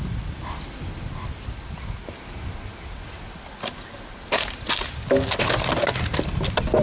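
A horse's hooves stepping into a trail-obstacle box of loose white fill, setting off a cluster of sharp crunching and crackling snaps from about four and a half seconds in.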